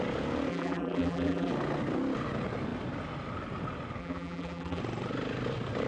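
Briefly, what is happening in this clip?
Enduro motorcycle engine heard from the rider's helmet camera, revving up and down without a break while riding a rough forest trail.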